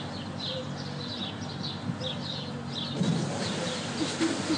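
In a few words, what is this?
tiger splash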